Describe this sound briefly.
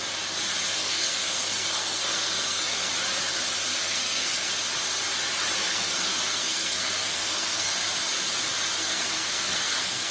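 Vacuum cleaner motor starting up and running steadily with a high whine as it sucks dust through a hose and crevice tool.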